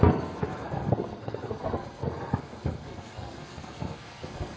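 Thunder: a sudden loud crack right at the start, then a crackling rumble that fades over about three seconds, with a smaller swell near the end. Steady rain runs underneath.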